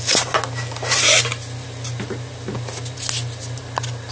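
Handling of a PVC tube, dowel and foam discs: a few sharp clicks and knocks, with a short rubbing scrape about a second in.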